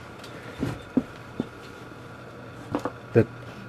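A few faint, short clicks from test-probe leads being picked up and handled, over a faint steady background hum.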